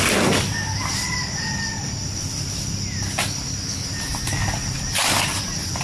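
A rooster crows faintly about half a second in, over a steady high-pitched drone of insects. There are short rustling bursts near the start and near the end, from someone moving through the brush.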